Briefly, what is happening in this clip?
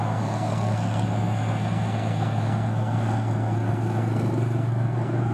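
Engine of a New Holland Clayson 1545 combine harvester running steadily while the machine crawls on its half-tracks through a muddy rice paddy: a loud, even, low drone that holds without a break.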